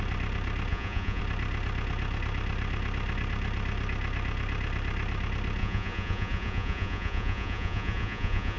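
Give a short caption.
A heavy machine's engine idling steadily, with a strong low rumble.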